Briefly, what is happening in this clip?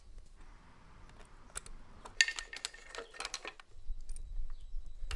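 Scattered small metal clicks and handling noises as a dirt bike's front sprocket is fitted onto the countershaft.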